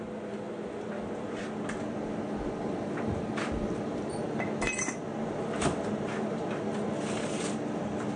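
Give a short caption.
Kitchen clatter of dishes and utensils being handled, with a few sharp clinks early, over a steady low hum.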